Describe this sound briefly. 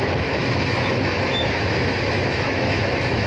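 Steady running noise of a Rajdhani Express passenger train in motion: a continuous rumble of wheels on the track.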